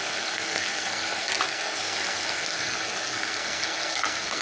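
Spinach, fenugreek and potatoes sizzling steadily in a non-stick kadai, a soft even hiss of vegetables cooking. A few faint ticks come through about one and a half seconds in and again near the end.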